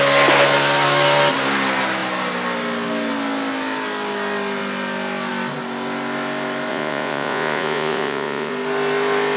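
NASCAR Camping World Truck Series race truck's V8 engine heard from onboard at racing speed. Its pitch drops suddenly about one and a half seconds in as the driver lifts for the turn, sinks a little further, then holds fairly steady through the corner.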